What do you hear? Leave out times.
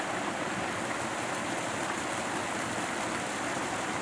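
Small waterfall and rocky stream, a steady rush of splashing water.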